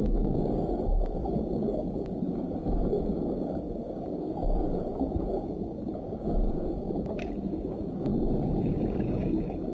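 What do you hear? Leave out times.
Underwater water noise picked up by a submerged camera.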